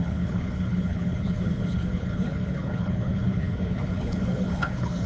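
Steady low rumbling hum of background machinery, with faint voices underneath and one light click about four and a half seconds in.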